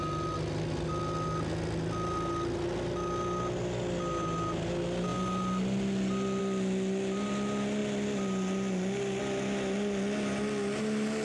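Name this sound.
diesel truck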